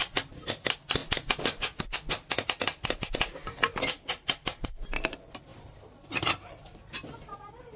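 Small hammer tapping quickly on the meat cleaver's wooden handle as it rests on a steel anvil block, about six light taps a second. The tapping stops about five seconds in, and there is one more tap a little later.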